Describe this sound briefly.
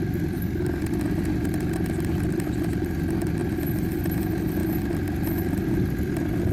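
KTM 790 Adventure's parallel-twin engine running steadily as the motorcycle rolls along at low speed, heard from a camera mounted on the bike.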